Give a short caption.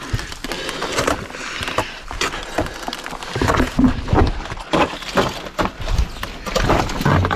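Irregular clinks and knocks of metal climbing gear being handled, with carabiners and hardware jangling against each other.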